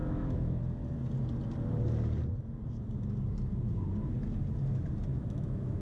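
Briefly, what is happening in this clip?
BMW M2 F87's 3.0-litre turbocharged straight-six with a performance exhaust, heard from inside the cabin under hard track driving. The engine note climbs through the revs and drops back at each gear change of the six-speed manual, over and over.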